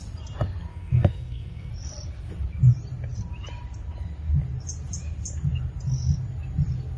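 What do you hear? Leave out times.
Forest birds chirping now and then.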